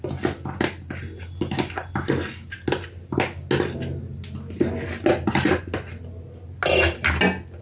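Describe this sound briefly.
A steel spoon scraping and clinking against a stainless-steel mixer-grinder jar, its lid and a steel bowl while clearing out wet ground masala. It is a run of small clinks and scrapes.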